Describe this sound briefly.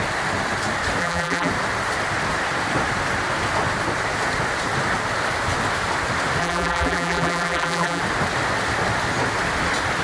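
Hailstorm: hail and rain pelting down steadily, a dense hiss with scattered sharper ticks of stones striking.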